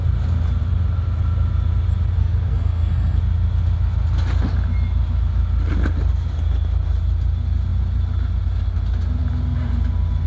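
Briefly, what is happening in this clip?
Lifted Ford Explorer's engine running at low revs as it crawls over large boulders, its pitch rising and falling with light throttle.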